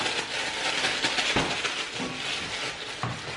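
Kitchen handling noise from baking gear being moved about: a steady rustle and clatter, with two sharp knocks, one about halfway through and a louder one near the end.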